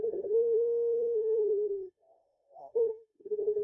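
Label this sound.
dove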